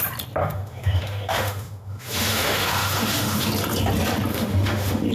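Tap water running onto boiled macaroni in a plastic colander as a hand stirs the pasta to rinse it. The flow breaks off briefly twice and thins out near the end.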